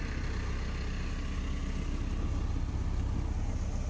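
Mahindra Arjun Novo 605 tractor's four-cylinder diesel engine running steadily at low speed as the machine rolls along.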